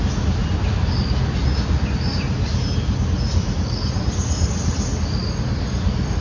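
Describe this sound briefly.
Woodland insects chirping in a steady, high, pulsing chorus, with a few short falling calls now and then, over a steady low rumble.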